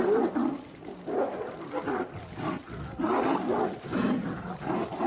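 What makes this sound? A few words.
tiger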